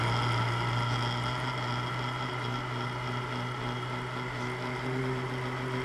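Electric countertop blender motor running steadily at full speed, puréeing a liquid mix of ripe banana, eggs and milk into a smooth flan batter.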